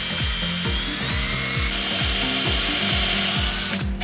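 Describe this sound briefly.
Ridgid cordless drill boring a hole in the metal of a milling machine's saddle with a freshly resharpened twist bit, run in spurts with many short stops and its speed rising and falling.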